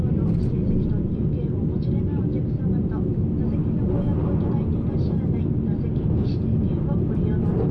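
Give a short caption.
Cabin noise of a JR East E657-series electric train running at speed: a steady low rumble of wheels and running gear on the rails that holds an even level throughout.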